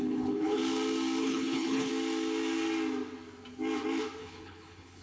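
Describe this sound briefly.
Steam whistle of a Baldwin 2-8-0 steam locomotive blowing a chord.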